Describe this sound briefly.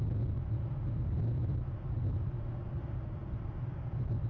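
Steady low rumble of wind buffeting an outdoor webcam's microphone, swelling and easing slightly with the gusts.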